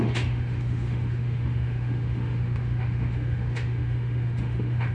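Steady low hum, with a few light taps and rustles from a cat pawing at a feather toy on bedding, the loudest just after the start.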